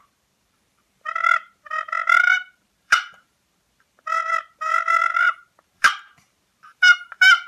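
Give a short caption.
Turkey short box call of Alaskan cedar with a black walnut lid, its lid scraped across the box's sides to make turkey calls. It opens with fast runs of notes, moves to slower, spaced yelps and clucks in ones and twos, and ends with another fast run.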